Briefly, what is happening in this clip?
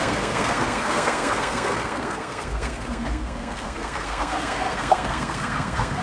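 Ocean surf.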